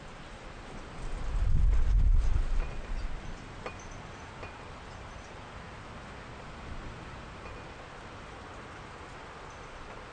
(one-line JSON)
{"title": "Alte Str., Forbach, Deutschland - Black Forest village at midnight", "date": "2019-04-24", "description": "Langenbrand, a small village in the northern black forest, recording time 1 minute before and after midnight, wind, metal, wood and glass sounds, church bells", "latitude": "48.70", "longitude": "8.36", "altitude": "270", "timezone": "Europe/Berlin"}